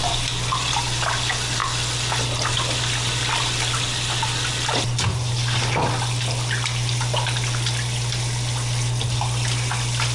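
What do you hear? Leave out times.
Tap water running steadily into a stainless steel sink full of soaking raw ribs.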